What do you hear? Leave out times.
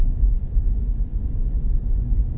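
Hyundai i30 driving on the highway, heard from inside the cabin: a steady low rumble of road and engine noise.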